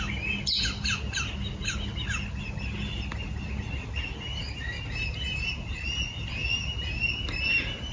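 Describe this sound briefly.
Outdoor birdsong.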